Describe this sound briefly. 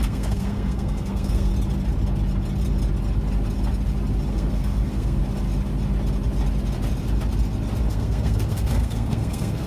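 Car engine and tyre noise heard from inside the cabin while driving on a wet road: a steady low hum with road rumble throughout.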